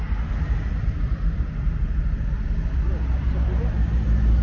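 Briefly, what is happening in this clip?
A Renault 8 Gordini's rear-mounted four-cylinder engine drives past close by.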